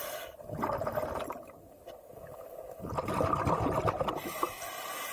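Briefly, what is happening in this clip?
Scuba diver breathing underwater through a regulator.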